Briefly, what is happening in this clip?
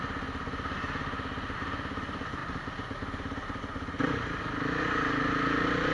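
Honda CRF450 single-cylinder four-stroke motocross engine, heard from on the bike: off the throttle at low revs with a rapid, uneven pulsing.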